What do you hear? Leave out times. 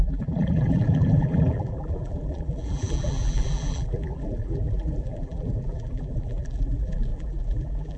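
Underwater ambience recorded by a diving camera.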